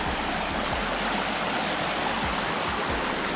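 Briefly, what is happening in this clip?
Shallow rocky creek water rushing and splashing steadily.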